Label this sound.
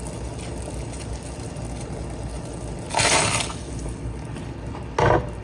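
food splash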